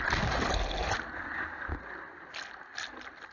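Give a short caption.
Breaking surf and whitewater rushing and splashing over a surfboard-mounted camera as the surfer paddles through the foam, in loud uneven surges with sharp splashes.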